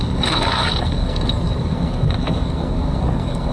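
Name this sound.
water splash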